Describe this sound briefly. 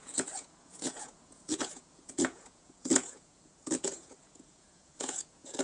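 Kitchen knife slicing an onion on a cutting board.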